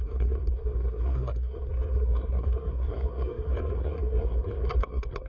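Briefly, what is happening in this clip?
Mountain bike riding a dry dirt trail, heard through a bike-mounted GoPro: a steady low rumble of wind buffeting the camera.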